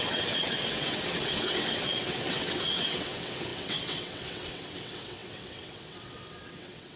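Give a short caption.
An R188 (converted R142A) subway train runs past at speed on a steel elevated structure without stopping.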